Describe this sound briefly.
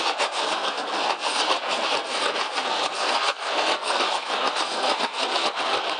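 Nashik dhol troupe playing: a large group of big double-headed barrel drums beaten with sticks in a loud, fast, unbroken rhythm of sharp strokes.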